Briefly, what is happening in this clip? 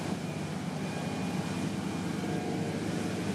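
Motor yacht under way: a loud, steady engine drone mixed with the rush of wind and water.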